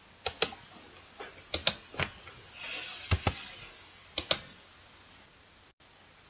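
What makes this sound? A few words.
computer mouse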